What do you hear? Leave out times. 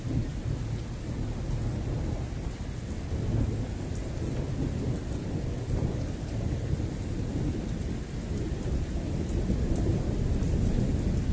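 Rain falling steadily and getting heavier during a thunderstorm, with a low rolling rumble of thunder beneath it.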